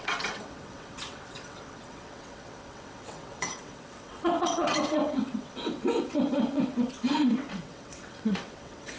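Chopsticks clicking against ceramic side-dish bowls at a meal table, with one sharp clink a little before halfway. Then a voice sounds for about three seconds, unworded.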